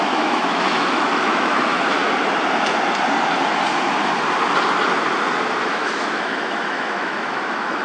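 Steady rushing background noise, easing slightly near the end.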